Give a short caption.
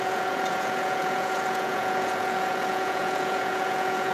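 Metal lathe running while a twist drill bores into a spinning metal workpiece under flowing coolant: a steady machine hum with a held whine.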